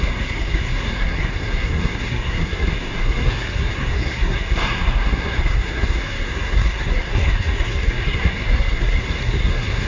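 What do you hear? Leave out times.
Electric go-kart motor running at speed, a steady high whine over low wind rumble on the microphone.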